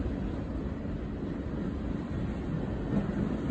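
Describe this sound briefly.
Freight train cars rolling past, a steady low rumble of steel wheels on the rails.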